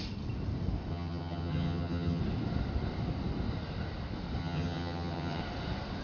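Wind buffeting a GoPro's microphone on a moving bicycle: a steady, fluttering low rumble, with road traffic passing alongside and a short hiss right at the start.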